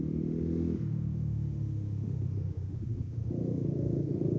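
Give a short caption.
A motor vehicle's engine accelerating.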